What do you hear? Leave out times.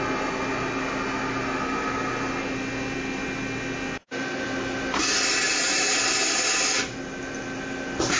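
Steady hum of running machine-shop equipment.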